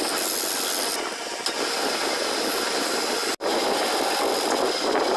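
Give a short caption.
Metal lathe running with its chuck spinning as a cutting tool turns a round metal bar.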